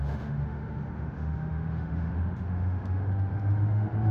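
Steady low rumble of a nearby vehicle engine mixed with gusty wind, the engine hum swelling near the end.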